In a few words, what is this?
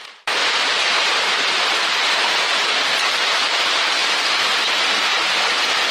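hiss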